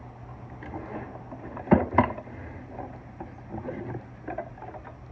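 A wooden chisel tray being lifted out of a wooden Japanese toolbox: two sharp wooden knocks about two seconds in, then lighter clicking and rattling as the tray and the chisels in it shift.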